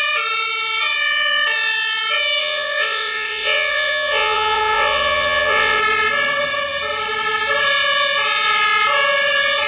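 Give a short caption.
German two-tone emergency horns (Martinshorn) sounding, alternating steadily between a high and a low pitch.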